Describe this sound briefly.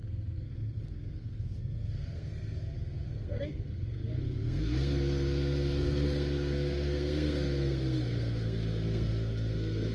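Snowmobile engine from the rider's seat.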